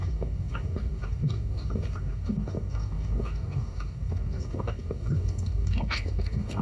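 Himalayan Persian cat lapping water from a drinking glass: a faint run of quick, wet tongue clicks, several a second.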